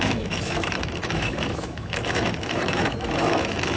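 Hand-cranked, gear-driven blender running as its crank is turned by hand, the blades churning chopped pineapple into juice in the plastic jar.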